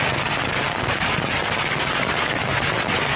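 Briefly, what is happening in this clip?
Steady rain falling on forest leaves, an even hiss with scattered single drops.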